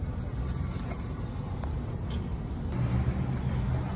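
Low, steady rumble inside a car: engine and road noise heard from the cabin.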